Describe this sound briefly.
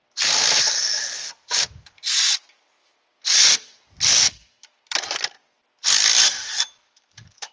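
Cordless ratchet turning a 13 mm bolt: several short bursts of the ratchet running.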